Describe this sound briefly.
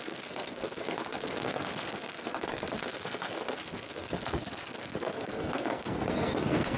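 New Year's Eve fireworks: a continuous barrage of firecrackers and rocket bursts, many overlapping bangs and crackles of varying loudness with no let-up.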